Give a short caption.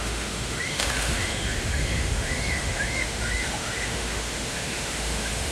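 Steady wind buffeting the microphone, with a low rumble.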